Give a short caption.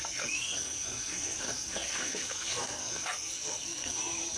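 Tropical rainforest insect chorus: a steady high-pitched drone, with short rising and falling chirps scattered through it and a few sharp clicks.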